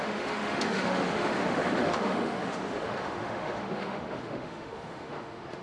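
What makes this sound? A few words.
outdoor ambience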